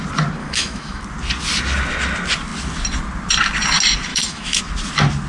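Small steel parts of a thrust bearing clicking and scraping against each other and the lathe's cross-slide screw as they are fitted by hand. Faint, scattered light metallic clicks, busiest about three and a half seconds in.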